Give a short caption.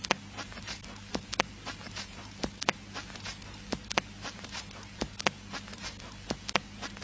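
Surface noise of a 45 rpm vinyl record playing on with no programme, likely in the run-out groove after the story ends: faint crackle with frequent sharp clicks and a low steady hum.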